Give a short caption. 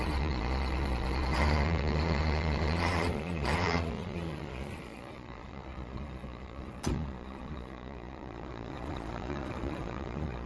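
Scania R420 truck's six-cylinder diesel engine idling.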